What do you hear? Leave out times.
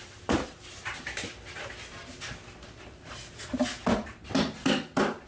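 Hand blows knocking a melamine drawer-box panel down onto glued wooden dowels to seat the joint.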